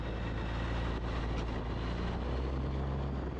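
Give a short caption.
Caterpillar C15 diesel engine of a 2006 Peterbilt 379 running at low revs while the rig creeps along, its pitch stepping up and down several times as the throttle is eased on and off.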